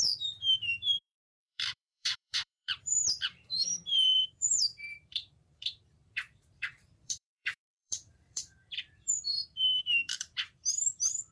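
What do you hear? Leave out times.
Male hill blue flycatcher singing.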